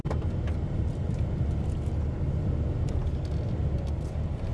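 Steady low rumble of engine and road noise inside a coach bus travelling at speed on a highway, broken by a very brief dropout about a quarter second in.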